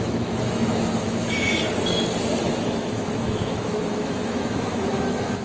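Steady low rumble of heavy vehicle engines and road traffic, with a faint steady engine hum running through it.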